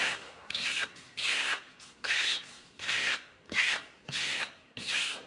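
Steel plastering trowel scraping over a half-set coat of siloxane render, misted with a little water, as it is smoothed. The strokes go back and forth evenly, about three every two seconds, each a dry rasping hiss.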